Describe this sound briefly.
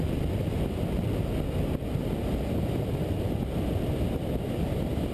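Steady rush of wind and road noise on a motorcycle-mounted camera at about 140 km/h, with the Yamaha MT-09 Tracer's three-cylinder engine running underneath.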